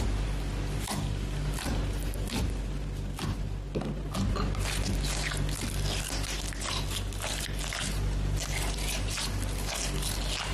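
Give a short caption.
Hands squishing, stretching and folding slime, giving a dense, irregular run of small wet clicks and pops.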